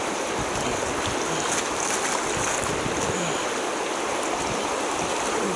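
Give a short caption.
Whitewater rapids rushing and splashing around a kayak running through them: a steady rush of water.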